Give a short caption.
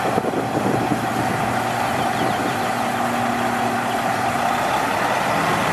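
2009 Sterling L9500 dump truck with its International DT466 diesel running. A steady whine sits over clattering noise throughout.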